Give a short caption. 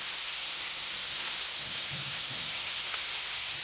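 Diced vegetables, broccoli and sausage links sizzling steadily on a hot flat-top griddle while the vegetables are turned with metal tongs, with a few short clicks of the tongs against the steel.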